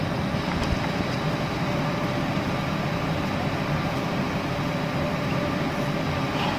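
Steady airliner cabin noise: an even rush of air with a low hum underneath, and a single click about half a second in.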